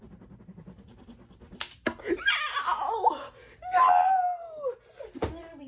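A sharp smack about one and a half seconds in, followed by a boy's yelling and laughing with a long falling cry, and another sharp knock near the end.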